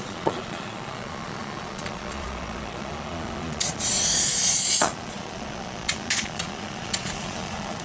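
Glass cutter scoring a glass plate along a steel ruler: one loud, scratchy hiss lasting about a second, a little past the middle. Light clicks and taps follow as the ruler and plate are shifted.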